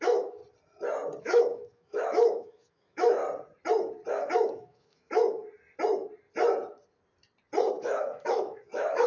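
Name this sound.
dog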